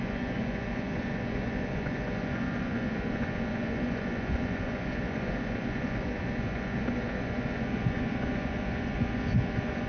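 Steady electrical hum from the hall's microphone and sound system, made of several steady tones, which the uploader puts down to a microphone not working properly. A couple of faint clicks come near the end.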